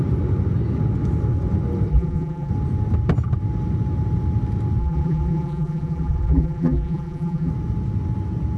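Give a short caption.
Inside the cabin of a Boeing 787-9 at takeoff power during liftoff and initial climb: a loud, steady low rumble of the engines and rushing air, with a thin steady whine above it.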